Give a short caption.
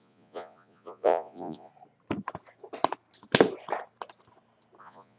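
Packaging on a sealed football trading-card box being torn open and handled.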